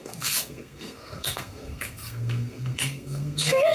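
A person biting into and chewing a cheese puff snack (Cheez-It Puffs), heard as a string of short, crisp crunching clicks. In the second half comes a low closed-mouth hum while chewing.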